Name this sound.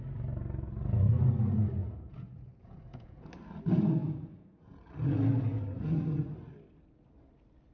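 tiger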